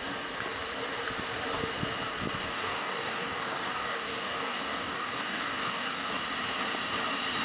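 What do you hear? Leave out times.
A passenger train rolling past on the tracks: a steady rush of wheel and rail noise with several held high whining tones, slowly getting louder.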